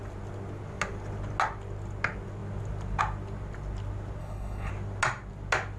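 A metal spoon clinking against a metal baking tray about six times at uneven intervals as penne pasta is spread in it: short, sharp clicks.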